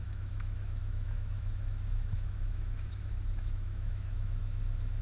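Fishing boat's engine idling: a steady low rumble.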